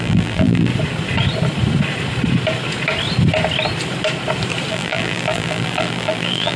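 Water buffalo grazing: irregular crisp tearing and crunching as grass is cropped and chewed, with a few dull low thuds. A few faint short rising chirps sound now and then.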